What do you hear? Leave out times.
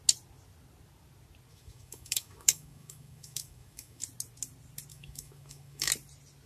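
Plastic parts of a Kotobukiya D-Style model kit clicking against each other as they are handled and pushed onto pegs and into slots: irregular sharp clicks, a few louder snaps among many small ones, with quiet between.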